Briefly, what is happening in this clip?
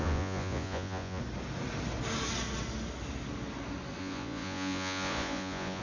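Metra commuter train, a diesel locomotive with stainless bilevel passenger cars, passing close by with loud rolling noise from its wheels on the rails.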